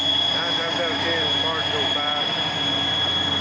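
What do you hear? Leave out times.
A steady high-pitched whine with a lower steady hum beneath it.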